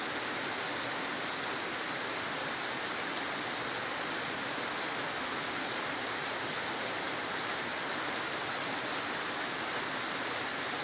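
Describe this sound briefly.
Heavy rain falling on dense broad leaves and a waterlogged yard, a steady, even rush that neither swells nor breaks.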